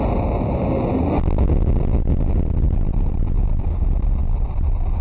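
Sugar-dust explosion in a clear test tube, set off by a high-voltage spark and heard slowed down: a long, loud, low rumble that gets louder about one and a half seconds in.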